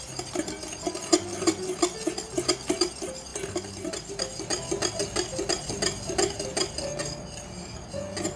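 Wire whisk beating an egg mixture in a glass bowl: fast, continuous clicking and scraping of the metal wires against the glass, which thins out near the end.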